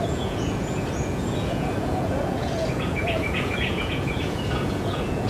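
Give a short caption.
Small birds chirping and calling over a steady low outdoor hiss.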